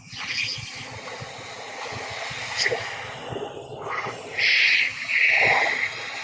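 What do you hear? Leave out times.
A stream of blown air hissing steadily over a phone logic board to cool it after hot-air removal of the Tristar chip.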